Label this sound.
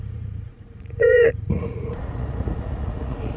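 motorcycle engine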